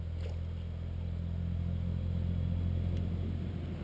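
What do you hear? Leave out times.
A low, steady engine drone that slowly grows louder.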